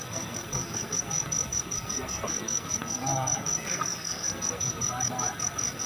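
A cricket chirping faintly in a steady, even, high-pitched pulse of about six chirps a second.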